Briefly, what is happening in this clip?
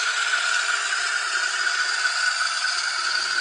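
N-scale model trains running on the layout's track: small electric motors whirring and wheels clattering and scraping over the rails.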